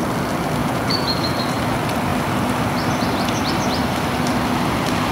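Small birds calling outdoors: a thin, high, held whistle about a second in, and a quick run of short high chirps between two and a half and three and a half seconds in. Beneath them runs a steady low rumble with a faint hum.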